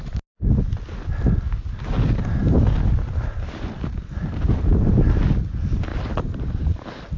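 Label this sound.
wind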